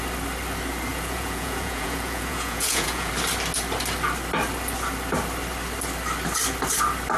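A metal slotted spoon clinking against a stainless steel mixing bowl, a string of sharp, irregular clinks starting about two and a half seconds in, as pork cartilage pieces are tossed in flour and potato starch. A steady low hum lies underneath.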